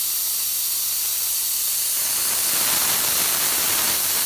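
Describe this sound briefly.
Vent screw on a 40 lb propane cylinder's valve, opened with a screwdriver, hissing steadily as trapped air and vapour bleed out while the cylinder fills with liquid propane.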